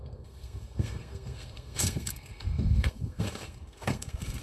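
Scattered knocks and footsteps on a pickup truck's steel bed, over a low rumble.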